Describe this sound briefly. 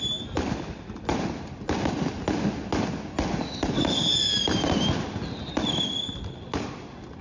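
Aerial fireworks bursting in a rapid, irregular series of sharp bangs and cracks, with short high whistling tones several times in between.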